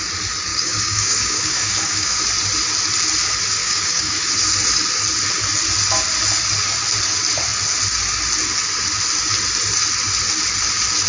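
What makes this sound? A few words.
frying food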